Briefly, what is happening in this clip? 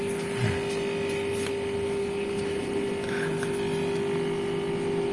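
A faint steady hum, with a few soft clicks.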